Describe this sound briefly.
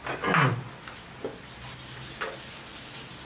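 A whiteboard being wiped with a hand-held duster.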